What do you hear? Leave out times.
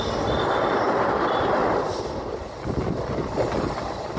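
Passenger express running at speed behind a WDP-4D diesel locomotive.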